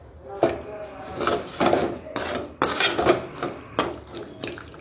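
A ladle stirring a thin, watery curry in a metal kadai, scraping and clinking against the pan in a quick irregular series.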